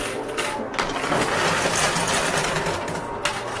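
Coin pusher machine running: its motorized pusher shelf sliding under a heap of quarters, with a steady clatter of coins clinking and scraping against each other, and a sharper click about a second in.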